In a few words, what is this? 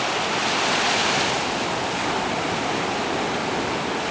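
ocean waves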